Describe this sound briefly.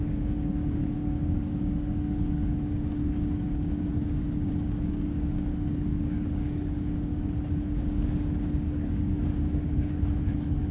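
Cabin noise of a Boeing 787-8 moving on the ground, heard from a window seat beside its Rolls-Royce Trent 1000 engine.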